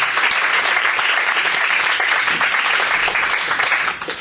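Audience applauding, dying away with a few last claps near the end.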